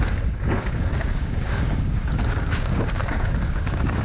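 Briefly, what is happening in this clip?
Mountain bike ridden fast downhill on a dirt and rock trail, heard from a bike- or rider-mounted camera: wind buffeting the microphone, tyres rolling and crunching over dirt and loose stones, and frequent knocks and rattles as the bike hits bumps.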